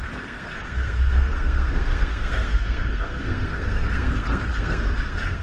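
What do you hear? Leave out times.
Big Thunder Mountain Railroad mine-train roller coaster cars running along the track, heard from on board.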